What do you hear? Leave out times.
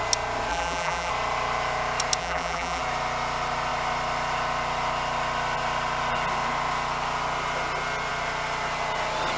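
Steady running noise inside an old passenger train carriage.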